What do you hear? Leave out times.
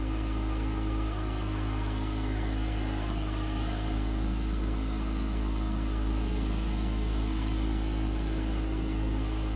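A machine engine running steadily.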